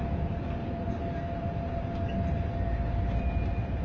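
Steady low rumble of a coach's engine and road noise heard from inside the cab while driving, with a thin steady whine running over it.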